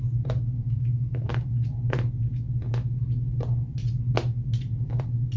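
Small wooden pegs being pulled one by one from a wooden pegboard and dropped onto a padded table: a quick, irregular string of light clicks and taps, about two or three a second. A steady low hum runs underneath.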